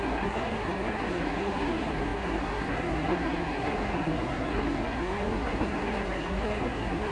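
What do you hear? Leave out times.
Freight cars of a long CSX freight train rolling past at steady speed: an even, continuous noise of steel wheels running on the rails.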